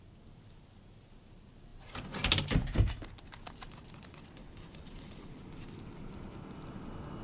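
A dog's feet as it gets down and moves off: a short flurry of light taps and scrapes about two to three seconds in, then faint scattered ticks.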